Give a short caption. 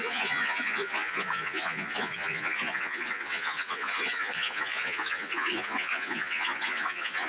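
Many schoolchildren clapping their hands in steady, continuous applause, with voices mixed in.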